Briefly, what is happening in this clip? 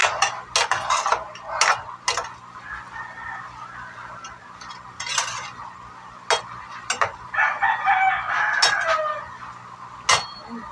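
A metal ladle clinks and scrapes against a pan of simmering green beans and meat, in sharp scattered knocks.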